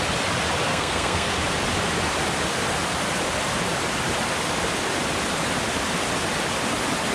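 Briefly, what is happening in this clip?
Rushing water of a rocky hill stream cascading over boulders toward a waterfall, a steady, dense splashing rush.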